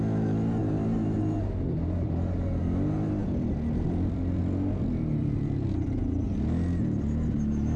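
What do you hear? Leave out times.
ATV engine of the riding quad, revving up and easing off again and again as it accelerates and slows on a dirt track, its pitch rising and falling.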